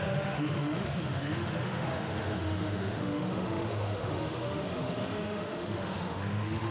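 Several figure-8 stock cars racing together, their engines revving with pitches rising and falling, and tires squealing.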